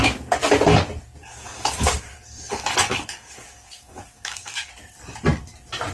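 A bedroom door being handled: several short knocks and bumps, the loudest about a second in, with rustling as things are moved about near it.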